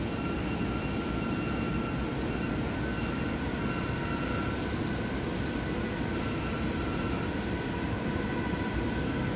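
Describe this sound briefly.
Industrial machinery noise from oil refinery plant: a steady loud roar and hiss with several high whining tones that waver and drop in and out.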